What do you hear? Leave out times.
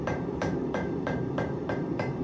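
Hand hammer striking red-hot steel on an anvil, forge-welding steel stems together.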